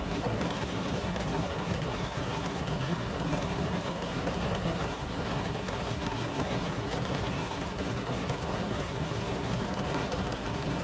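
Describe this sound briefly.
Heavy rain falling on a city street: a steady, even hiss of rain.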